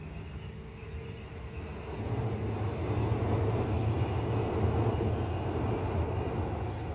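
Adelaide Metro A-City 4000 Class electric multiple unit crossing a railway bridge, its wheels rumbling over the span. The rumble builds about two seconds in, holds loud through the middle and eases off near the end as the train clears the bridge, with a faint high whine before it arrives.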